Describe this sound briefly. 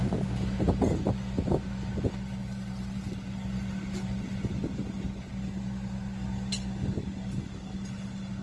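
A motor running steadily with a low, even hum.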